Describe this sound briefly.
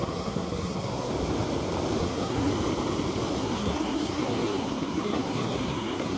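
Water rushing down the stone steps of the Trusetal Waterfall, an artificial cascade fed by a diverted stream, heard close to the falling water as a steady, loud rush.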